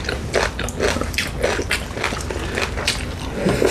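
Close-up chewing of crispy Vietnamese roast pork (thịt heo quay), its crackling skin crunching in a quick, irregular run of sharp crackles.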